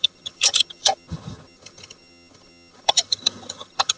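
Scattered light clicks and rattles of fishing gear being handled: a landing net and metal fish grip as a traíra is lifted out. The clicks come in a cluster in the first second and again about three seconds in.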